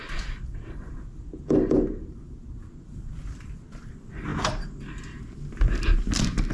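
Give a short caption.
Scattered knocks, thuds and rustling of someone moving about inside a building.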